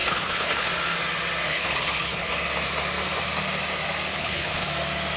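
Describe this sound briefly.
The diesel engine of a John Deere 550J LT crawler dozer running steadily as the dozer drives and turns.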